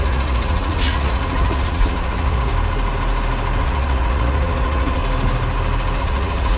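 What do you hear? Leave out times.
Side-loader garbage truck's diesel engine revving up again and again as it manoeuvres, its pitch rising with each rev, over a steady whine.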